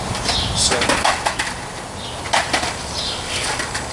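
Skateboard hitting the pavement with two sharp clacks about a second and a half apart, over a steady low rumble, with birds chirping.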